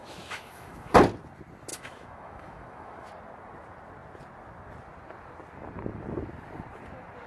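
Rear liftgate of a 2015 Lincoln MKC SUV shutting with a single sharp slam about a second in, a small click just before it.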